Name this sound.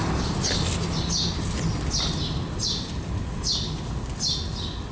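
bird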